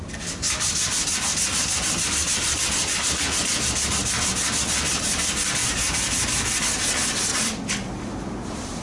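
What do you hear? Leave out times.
Hand sanding of primer-surfacer on a 1978 Lincoln Mark V's body.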